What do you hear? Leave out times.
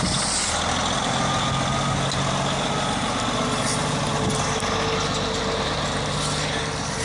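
Detroit Diesel Series 60 12.7-litre inline-six turbo diesel of a 1992 Freightliner FLD semi tractor running as the truck pulls away.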